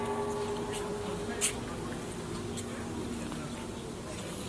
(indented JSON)
{
  "title": "Lavrska St, Kyiv, Ukraina - the sound of bells",
  "date": "2017-08-13 16:42:00",
  "description": "the sound of bells-binaural recording",
  "latitude": "50.44",
  "longitude": "30.56",
  "altitude": "193",
  "timezone": "Europe/Kiev"
}